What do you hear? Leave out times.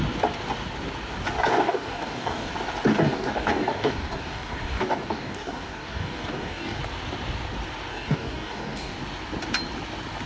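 Heavy earthmoving machinery at work on a stone road bed.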